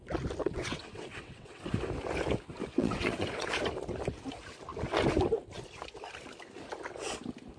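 Choppy sea water slapping and sloshing against a small wooden outrigger boat, with wind buffeting the microphone. Scattered knocks on the hull, the loudest about four and a half seconds in.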